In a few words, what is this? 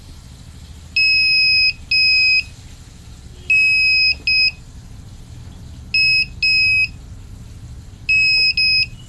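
buzzer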